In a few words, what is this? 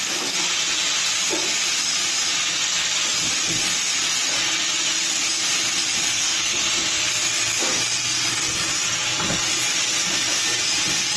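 hiss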